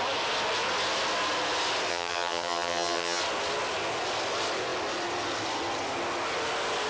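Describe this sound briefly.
A pack of winged sprint cars racing at speed, their V8 engines running flat out as one loud, unbroken din whose pitch swells and falls as cars go past and back off for the turns.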